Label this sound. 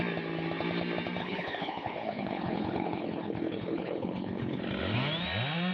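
chainsaw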